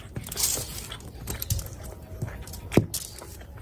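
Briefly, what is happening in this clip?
Close-up eating sounds: hands squishing and mashing rice with oily curry.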